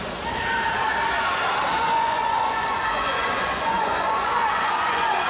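Spectators in an indoor velodrome shouting to the riders: several voices hold long calls over a steady background of crowd noise.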